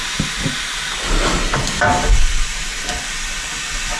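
A steady hiss and sizzle at a freshly brazed copper pipe coupling kept cool under a wet rag. There are a few light taps, and one sharp ringing metal clank about two seconds in.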